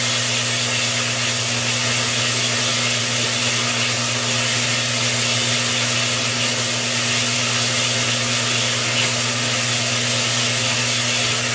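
Steady electric-motor machine noise in a workshop: a constant low hum with an even hiss above it, unchanging throughout.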